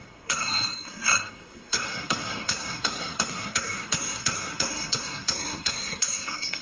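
A hammer striking a long steel punch to drive a worn bushing out of its housing. There are two single blows, then a steady run of about a dozen ringing metal-on-metal strikes, roughly three a second, that stops shortly before the end.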